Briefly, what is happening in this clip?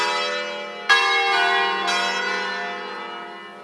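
Several church bells swinging in a tower, ringing a festive peal: overlapping strikes of different pitches ring on and fade.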